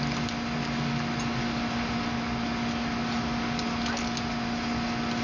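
Steady mechanical hum, like an air conditioner or fan, with a constant low drone and a higher steady tone over an even hiss. Faint ticks of chewing sit under it, and a short falling 'mm' from a voice comes just before the end.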